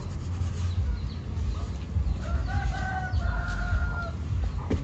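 A rooster crowing once, one long held call starting about two and a half seconds in, over a steady low rumble, with a sharp click near the end.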